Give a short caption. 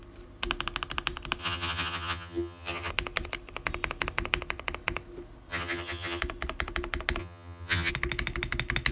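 Fast, continuous typing on a QK65 mechanical keyboard fitted with Akko POM Brown tactile switches on a POM plate: a dense run of keystroke clacks.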